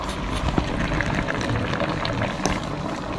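Moqueca stew of coconut milk and dendê oil simmering in a clay pot: small scattered bubbling pops over a steady low hiss.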